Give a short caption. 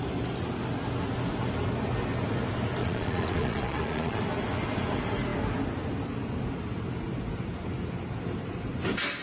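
C/Z purlin roll forming machine running, a steady mechanical rumble from its chain drives and forming rollers.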